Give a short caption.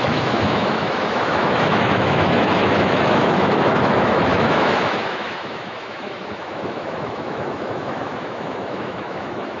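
Sea surf washing on the beach with wind on the microphone.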